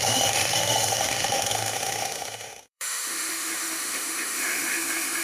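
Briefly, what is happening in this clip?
Electric hand mixer running steadily, its beaters whipping cream in a bowl until it thickens. The sound comes in three stretches, each cutting off suddenly, the first the loudest.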